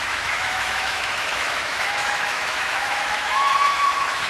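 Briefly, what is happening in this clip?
Concert-hall audience applauding steadily after an orchestral performance.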